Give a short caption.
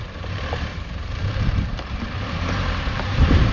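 Mitsubishi Pajero SUV's engine running at low speed as it crawls over rough, loose rock, with the tyres grinding on stone.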